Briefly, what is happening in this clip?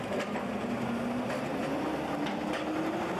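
Street traffic with a W class tram running along street tracks.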